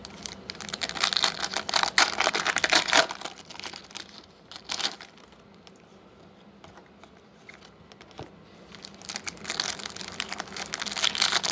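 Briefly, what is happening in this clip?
Foil trading-card pack wrappers being torn open and crinkled by hand, in three bouts of crackling with short quieter pauses between.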